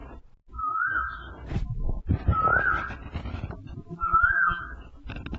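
Three identical short whistled calls, each rising then falling in pitch, spaced about a second and a half apart, with a single sharp click between the first two.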